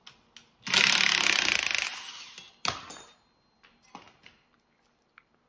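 Cordless impact wrench hammering for about a second on a three-jaw puller's forcing screw, pulling the old oil drive gear off a crankshaft snout. A single metallic clunk follows, then light metal clinks as the puller and gear are handled.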